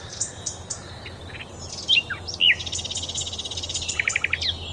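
Songbirds chirping and trilling: scattered high chirps, two louder swooping calls a little past one and a half seconds in, then a fast, even trill for nearly two seconds.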